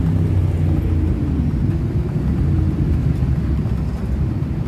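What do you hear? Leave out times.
Steady rumble of heavy city traffic, with a large vehicle engine running close by, its pitch slowly rising and falling.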